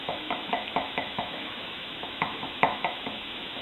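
Chopsticks clicking and tapping against a ceramic dish while stirring soy sauce: a run of light clicks, then two louder knocks just past the middle.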